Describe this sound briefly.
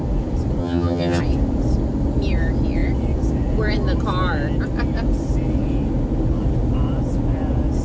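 Steady road and engine rumble inside the cabin of a moving car.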